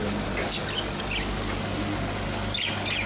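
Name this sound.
bird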